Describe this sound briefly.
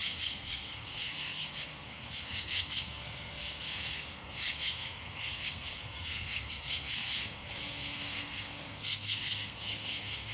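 Katydids calling.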